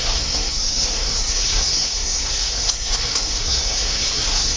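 Pneumatic needle gun (needle scaler) running steadily against metal, a continuous hissing rattle of air and hammering needles. Three short sharp clicks come about three seconds in.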